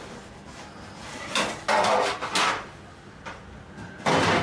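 Metal baking tins knocking and clattering as they are handled and set down: a few sharp knocks in the middle and one more near the end.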